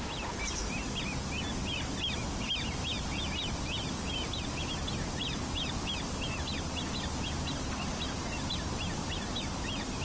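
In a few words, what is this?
bird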